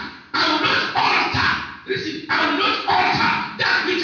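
A preacher's voice speaking loudly in short shouted phrases with brief pauses between them.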